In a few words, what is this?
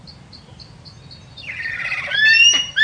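bird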